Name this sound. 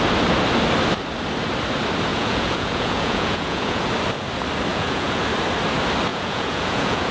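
ocean surf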